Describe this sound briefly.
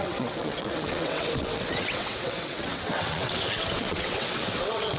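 Wrestlers drilling on gym mats: a continual run of thuds and slaps of bodies and feet hitting the mat, under indistinct voices.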